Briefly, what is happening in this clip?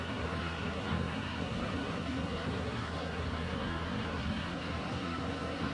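Diesel engine of a Georgetown Rail Equipment self-powered slot train's power car idling, a steady low hum with a faint high whine slowly falling in pitch.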